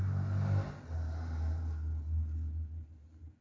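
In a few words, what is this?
motor vehicle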